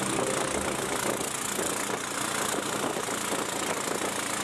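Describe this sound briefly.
Motorboat engine running steadily with a fast, even chug.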